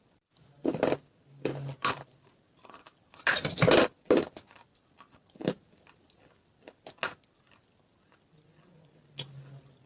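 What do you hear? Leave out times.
Close-miked eating sounds: crisp white dessert pieces being bitten and chewed in sharp, irregular crunches.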